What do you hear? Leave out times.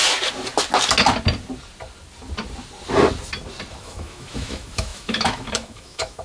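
Scattered clicks, knocks and brief scraping sounds of parts and tools being handled at a workbench, including the metal clamps of a bench drill stand.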